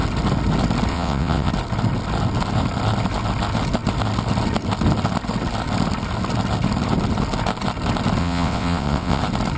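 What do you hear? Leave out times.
Bicycle rolling over hexagonal paving stones, heard through a handlebar-mounted camera: a loud, steady rumble and rattle of tyre and handlebar vibration.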